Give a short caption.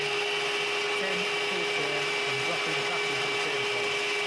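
Epple FM50 milling machine running steadily, a constant whine over a hum from its motor and spindle, with scattered light ticks and scrapes.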